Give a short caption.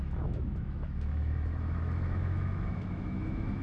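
Yamaha R15 V3's single-cylinder engine running as the motorcycle is ridden, its note rising and falling a few times with throttle and gear changes.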